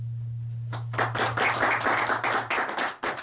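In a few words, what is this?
applause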